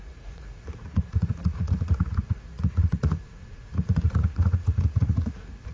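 Typing on a computer keyboard: quick runs of keystrokes with a dull thud under each, in three bursts with short pauses between.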